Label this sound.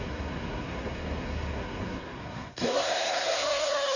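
angle grinder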